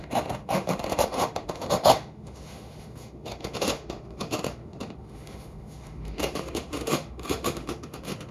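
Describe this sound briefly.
Knife cutting through thick insole leather in short scraping strokes, coming in irregular bursts separated by pauses.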